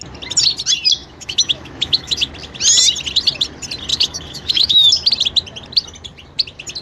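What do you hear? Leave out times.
European goldfinch twittering: quick runs of high, rapid chirping call notes, broken by short pauses.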